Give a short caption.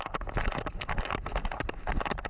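A horse's hoofbeats on sand at a fast gait, a steady stream of dull thuds, with wind rushing over the chest-mounted camera's microphone.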